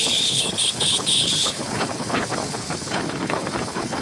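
Wind buffeting the microphone over the engines of a motorcycle procession. A horn sounds in a quick run of short toots during the first second and a half.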